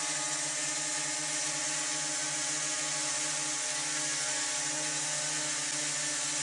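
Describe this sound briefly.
DJI Mini 2 quadcopter fitted with Master Airscrew Stealth propellers. Its motors start and run at idle with a steady hum of several tones.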